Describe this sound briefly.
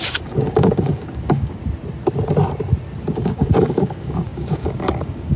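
Wind buffeting a handheld camera's microphone in uneven gusts, with scattered crunches and knocks from handling and steps on gravel ballast. No train is heard.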